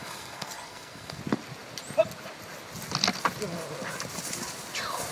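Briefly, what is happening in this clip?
A young dog and its handler moving about on grass: sparse short knocks and scuffs, with a faint voice now and then.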